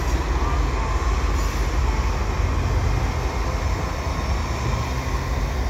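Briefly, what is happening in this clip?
Diesel freight locomotives, a CN EMD SD70M-2 and a GE C44-9W, pulling a freight train across a rail overpass.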